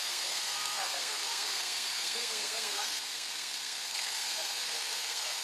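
A steady, loud hiss like rushing water, with faint voices underneath.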